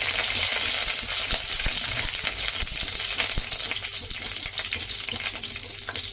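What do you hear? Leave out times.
Hot oil sizzling loudly in a kadai as curry leaves, dried red chillies and cumin seeds fry for a tempering, with occasional clicks of a spatula against the pan.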